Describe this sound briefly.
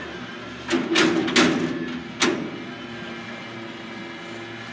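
Front-loader garbage truck dumping a container raised over its cab.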